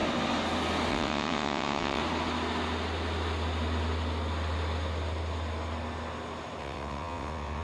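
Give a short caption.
Diesel train passing: a steady low engine drone with wheels clattering over the rail joints.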